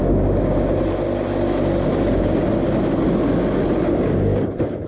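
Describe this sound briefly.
Engine running loudly and steadily.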